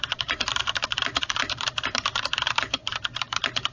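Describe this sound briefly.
Fast, continuous typing on a Mizar MZ60 60% mechanical keyboard in its stock state, with its factory tactile brown switches: a steady rapid clatter of keystrokes.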